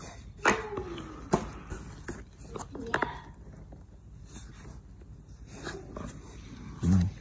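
Baseball cards being handled and set down on a wooden table, with one sharp knock about half a second in. Faint voices in the background.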